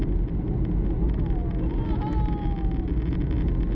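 Steady cabin noise inside a Boeing 737-800 in flight on the descent: an even, loud rumble of its CFM56 engines and rushing air.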